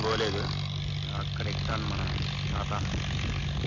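An engine running steadily with a low, even hum, and a man's voice briefly over it at the start.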